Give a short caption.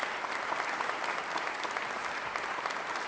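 An audience applauding.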